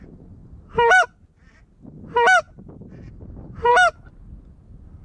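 Goose call blown close by in three loud honks about a second and a half apart, each breaking from a low note up to a higher one, calling to passing waterfowl.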